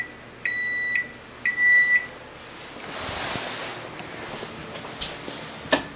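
Samsung SMH9187ST over-the-range microwave's control panel beeping, three half-second beeps about a second apart, the alarm that goes with its SE error code, the sign of a failed membrane keypad. A soft hiss follows, and a single click near the end.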